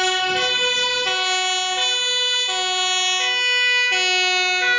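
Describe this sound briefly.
Two-tone sirens of Dutch emergency vehicles, more than one at once, alternating high and low notes.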